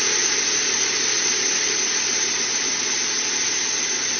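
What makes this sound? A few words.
drilling machine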